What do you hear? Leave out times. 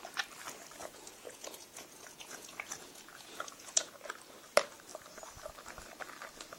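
Landseer Newfoundland puppy gnawing a chew toy: irregular sharp clicks and crunches of teeth on the toy.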